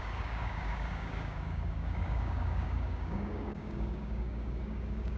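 Large semi-truck-chassis motorhome driving past close by: a steady deep engine rumble with tyre and road noise, and an engine tone coming in a little past halfway.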